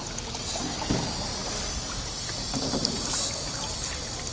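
Kayak paddles dipping and water lapping around a plastic kayak, with a few soft splashes over a steady hiss.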